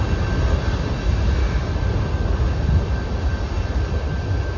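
Freight train of covered hopper cars and a boxcar rolling past: a steady low rumble of wheels on the rails, with a faint steady high tone over it.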